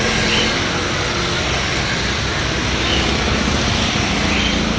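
Steady road traffic noise: vehicles running along the street with a continuous low rumble.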